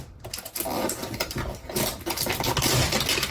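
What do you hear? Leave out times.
Topps 2021 Series 2 baseball card packaging being torn open and crinkled by hand. The crinkling comes in irregular bouts with short pauses.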